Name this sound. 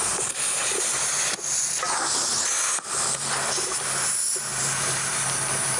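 air tank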